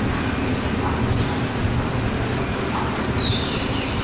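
Background ambience of a steady, high-pitched insect drone with bird chirps over it. A quick run of repeated falling chirps starts a little after three seconds in.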